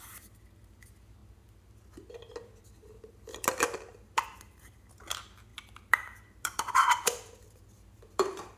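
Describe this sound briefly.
Small plastic makeup containers handled and opened by hand. Irregular sharp clicks and knocks of plastic lids and cases, with short rustling handling noise in between.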